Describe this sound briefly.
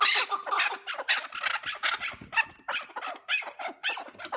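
Chukar partridge calling: a fast, continuous run of loud clucking notes.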